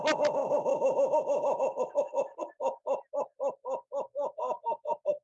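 A woman chanting a long, fast 'ho, ho, ho' on one breath, mouth wide open: a laughter-yoga belly-laugh exercise that works the diaphragm. The first 'ho's run close together, and from about halfway they come apart into even pulses of about five a second.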